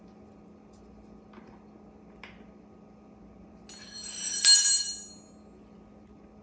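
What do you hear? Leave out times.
A metal spoon clinking on a ceramic tile floor as an African grey parrot picks it up, taps and drops it: about a dozen irregular clinks, each ringing briefly.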